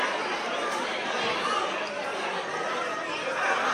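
Crowd chatter: many people talking at once in overlapping conversations, with no single voice standing out.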